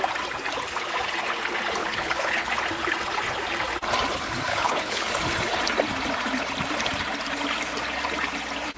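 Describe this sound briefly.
Shallow stream running over rocks.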